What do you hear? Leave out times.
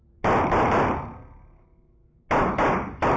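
CZ 75 Shadow pistol fired in quick strings.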